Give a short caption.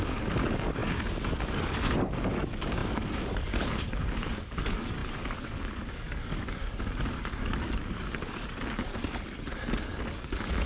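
Mountain bike (2020 Rocky Mountain Instinct BC) riding fast down a rough trail: a steady low rumble of wind on the microphone and tyres on the ground, with a constant stream of knocks and rattles as the bike goes over rocks and roots.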